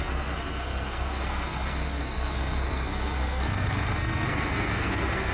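Heavy vehicle engine idling steadily, growing louder a little past halfway through.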